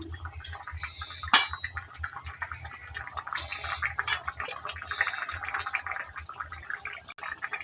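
Fish curry gravy bubbling in a kadai, with small wet splashes and plops as fried fish pieces are slipped into it by hand. One sharp louder click about a second in.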